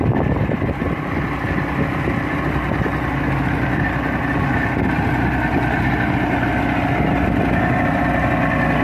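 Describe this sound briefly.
A 40-horsepower outboard motor running at steady cruising speed, with wind and water rushing past the fibreglass hull.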